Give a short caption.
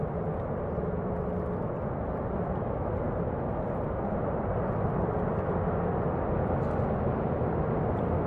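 Steady rumble of heavy road traffic that grows slightly louder.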